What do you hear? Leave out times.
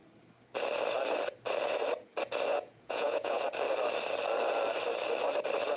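Radio transceiver's speaker receiving a noisy transmission with no clear words.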